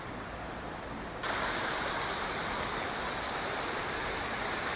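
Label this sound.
fountain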